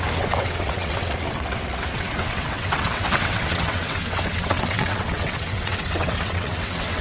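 Isuzu MU-X SUV crawling slowly up a wet, muddy dirt track: a steady low engine hum under a continuous wet crackling hiss, like rain, from the tyres on the mud and gravel.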